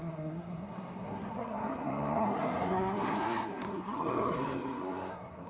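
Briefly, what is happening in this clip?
Mini Cooper's four-cylinder engine revving hard as the car is driven quickly through an autocross cone course.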